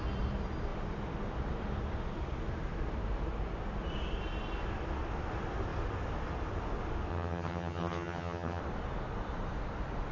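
Mumbai Metro train running, a steady rumble with no change in level.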